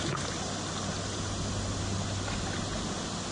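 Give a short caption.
Steady hiss of shallow river water flowing over rocks, picked up by a camera sitting just above the waterline.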